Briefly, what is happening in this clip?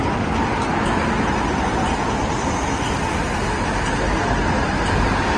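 City street traffic: steady road noise.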